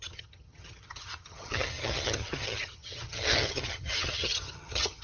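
Sheets of acrylic-painted paper rustling and crinkling as they are handled and leafed through. The rustle comes in uneven patches and is strongest between about one and a half and three and a half seconds in.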